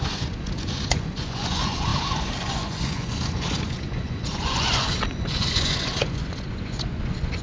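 Radio-controlled Axial SCX10 scale crawler's electric motor and gears whining in two bursts, about one and a half seconds in and again about four and a half seconds in, as it climbs over rock with its tyres scrabbling, with a few sharp clicks and a steady low rumble underneath.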